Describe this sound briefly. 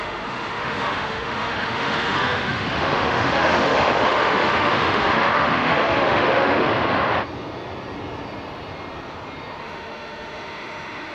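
Jet aircraft engines growing louder as a plane passes close, with a high whine that slides slowly down in pitch.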